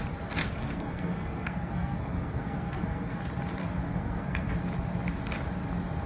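Pattern paper being handled and marked with a pencil along a ruler: scattered light clicks and rustles over a steady room hum.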